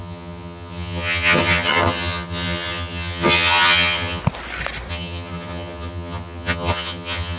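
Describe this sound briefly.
Scattered knocks, scrapes and rustles of objects being handled and moved about while the phone is carried.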